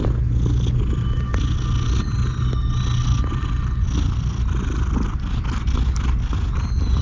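Tabby cat purring steadily right beside the microphone while being stroked on a lap.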